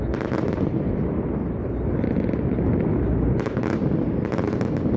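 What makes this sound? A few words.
fireworks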